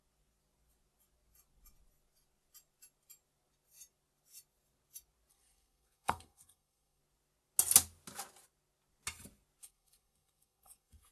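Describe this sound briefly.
Handling of a Hapstone T1 knife-sharpening jig and a chef's knife: clatter and clicks of metal parts as the blade is set in the clamp.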